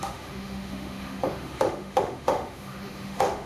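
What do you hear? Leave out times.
A small hand tool, likely a mallet, tapping a large porcelain floor tile being laid.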